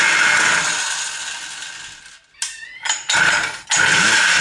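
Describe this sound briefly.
Samurai 40cc two-stroke pocket-bike engine running and being revved in repeated throttle blips; the revs stop at the same ceiling each time, which the owner takes for a rev limiter around 10,000 rpm.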